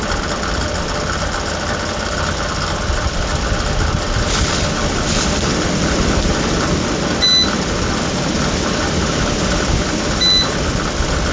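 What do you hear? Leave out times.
Engine idling steadily, a low rumble with a steady hum.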